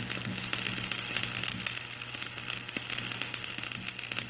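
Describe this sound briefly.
Stick welding with a 2.5 mm coated electrode on thin steel sheet, powered by a transformer welding machine. The arc catches with a few stuttering crackles.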